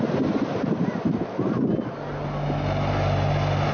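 Zubr-class military hovercraft approaching a beach: wind-blown rumble of spray with faint voices, then, about two seconds in, a steady low drone from the hovercraft's engines.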